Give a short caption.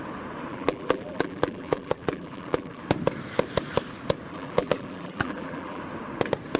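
Hand-made skyrockets being fired in quick succession.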